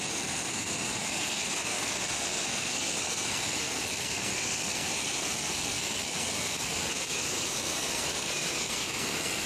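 Canal water rushing and churning in a loud, steady torrent: the pressurised flow that drives water-powered flour mills (panchakki).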